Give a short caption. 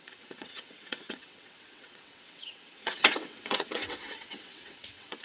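Irregular small metallic clicks and ticks of bolts and washers being fitted by hand through a steel TV wall-mount plate against wood paneling.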